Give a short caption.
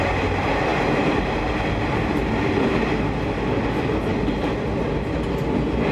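Sanriku Railway diesel railcar running through a tunnel, heard inside the passenger car: a steady, loud rumble of wheels and engine.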